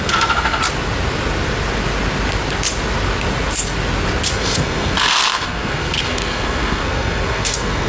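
Go stones clicking against a wooden Go board as they are set down and picked up: a handful of short, sharp clicks spread through, with a longer clatter of stones about halfway. A steady hiss lies underneath.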